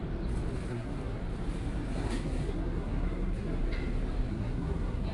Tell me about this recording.
Walking in the traditional market, traffic sound, Binaural recordings, Sony PCM D100+ Soundman OKM II